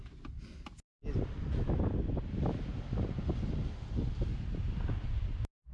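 Wind buffeting the microphone, a loud rumbling noise lasting about four and a half seconds, set between two brief cuts to silence.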